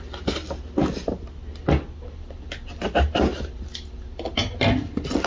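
A cardboard display box being handled and opened by hand: irregular sharp knocks and taps against the cardboard, with rustling of cardboard and plastic packaging between them.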